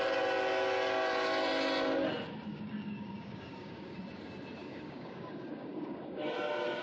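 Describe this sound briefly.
BNSF locomotive air horn sounding a series of long and short blasts.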